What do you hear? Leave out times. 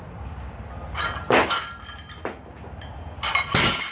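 Loaded barbell with bumper plates clanking and thudding during a set of power cleans: a series of sharp metal clinks and knocks as the bar is lifted, caught and set back on the floor.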